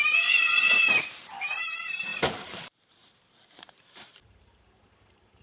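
Loud, drawn-out animal cries: two long calls and a shorter one, with a sharp knock near the end of them. About two and a half seconds in they cut off, leaving quiet with a faint, high, steady tone.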